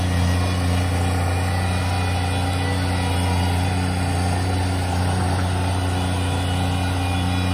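Engine of a tracked stand-on mini skid steer running at a steady speed, with an even, unchanging drone.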